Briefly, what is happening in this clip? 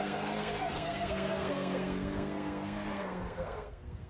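MG F sports car engine pulling up a steep rocky climb, its note wavering as the driver works the throttle.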